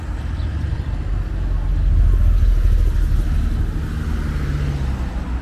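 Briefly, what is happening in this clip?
Street traffic.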